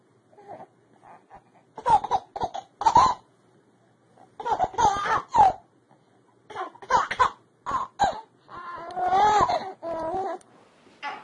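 Baby laughing in about four bouts of high-pitched, squealing laughter with short pauses between them.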